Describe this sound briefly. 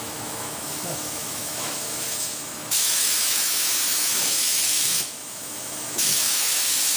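Cup spray gun spraying sanding sealer in loud hissing bursts as the trigger is pulled.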